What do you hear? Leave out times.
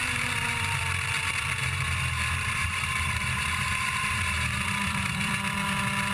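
IAME Leopard 125cc two-stroke kart engine heard onboard, high-revving.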